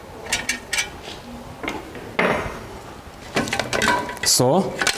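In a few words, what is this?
clutch pressure plate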